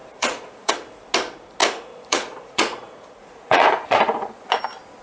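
Soft-faced mallet tapping a chain sprocket onto a planer's outfeed roller shaft: seven light, even taps about two a second. About four seconds in comes a louder clunk as the mallet is set down on the machine's table.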